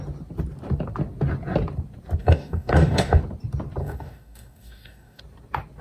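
Large tongue-and-groove pliers clanking and knocking on a stuck Stihl chainsaw sprocket as it is worked back and forth to break it loose. The metal knocks come irregularly and are loudest about two and a half seconds in, with a quieter stretch just after the middle.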